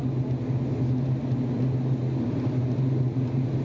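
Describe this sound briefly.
The Pratt & Whitney PW127 turboprop engines of an ATR 42-600 running at taxi power, heard inside the cabin as a steady, low propeller drone.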